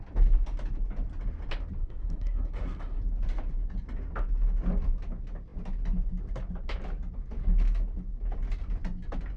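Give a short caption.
The wooden gearing in the cap of a Dutch drainage windmill turning in the wind: the cogged brake wheel on the wind shaft runs with irregular knocks and creaks over a low rumble. The cogs are well greased with lard and the gearing runs calmly and smoothly.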